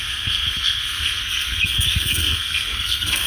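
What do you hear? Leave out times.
Scattered soft thuds of footfalls on the ground, irregular and a dozen or more, over a steady high-pitched hum.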